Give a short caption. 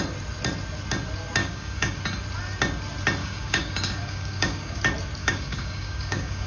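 Blacksmith's hand hammer striking red-hot iron bar stock on an anvil.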